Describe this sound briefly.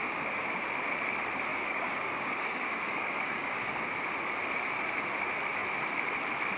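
Shallow stream rushing and splashing over rocks in a steady, loud wash of water noise.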